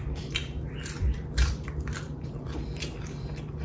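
A person chewing curly fries close to the microphone: an irregular run of short crunches and wet mouth clicks.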